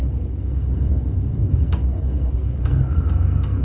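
A handful of faint clicks from the NanoVNA analyser's jog switch as the marker is stepped along the sweep, starting about two seconds in, over a low steady hum.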